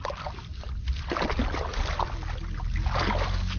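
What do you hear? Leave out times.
Rice plants and grass rustling and crackling as hands push through and pull at them, over a steady low rumble.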